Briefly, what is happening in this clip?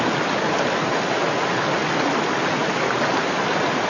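Shallow rocky stream running over stones, a steady rush of water.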